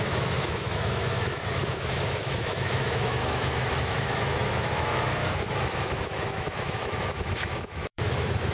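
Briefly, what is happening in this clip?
Motorcycle engines running steadily during a slow group ride, heard from on board a moving motorcycle as a continuous low engine drone.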